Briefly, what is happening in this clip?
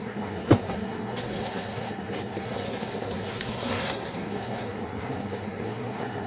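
Hands unpacking ceiling-fan parts from a cardboard box: a few sharp knocks and plastic wrapping rustling, over a steady mechanical hum.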